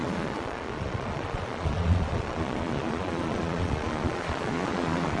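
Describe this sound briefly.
Sea waves breaking and washing onto the shore.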